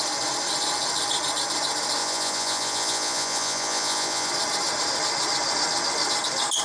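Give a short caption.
Mini mill spindle running at about 440 rpm, with a reamer cutting into the bore of a model steam engine crank.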